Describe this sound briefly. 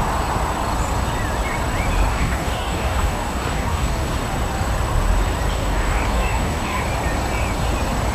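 Wind in tree leaves, rumbling on the microphone.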